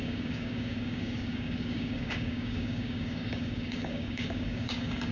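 Steady low room hum, like a fan or appliance running, with five or six light clicks of tarot cards being handled on a table, spread through the middle and later part.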